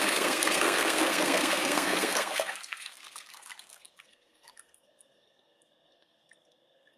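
Toilet flushing: a loud rush of water that drops off sharply about two and a half seconds in, then a few faint trickles and drips as it dies away.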